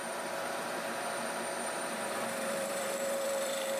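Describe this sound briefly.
Bridgeport milling machine running with a face mill, taking a light skim cut off a mild steel plate.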